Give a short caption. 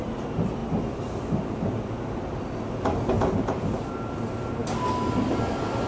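Onboard running sound of a Tokyu 3000 series electric train: a steady rumble of wheels on rail.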